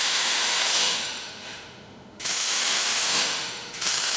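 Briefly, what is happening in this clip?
Electric arc welding on steel grill bracing.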